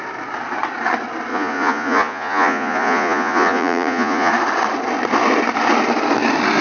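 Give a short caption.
Skateboard wheels rolling on a concrete sidewalk: a steady rolling rumble with a series of sharp clicks at irregular intervals.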